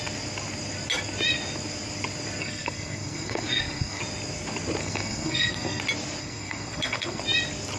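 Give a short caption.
Eating sounds: chewing and a few sharp clicks of a spoon against a plate.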